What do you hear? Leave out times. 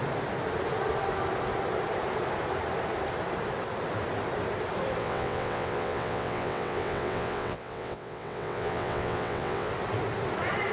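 Indoor swimming pool ambience: a steady wash of water noise from swimmers splashing through laps, dipping briefly a few times.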